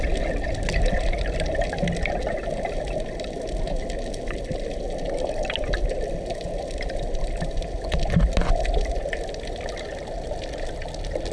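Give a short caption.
Muffled underwater water noise heard through a submerged camera's waterproof housing, steady and low.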